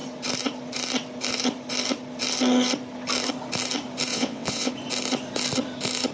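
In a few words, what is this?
mechanism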